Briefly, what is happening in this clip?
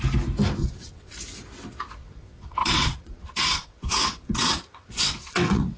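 Paper being handled: a thin paper strip is slid across a scrapbook page and rubbed down with the fingers.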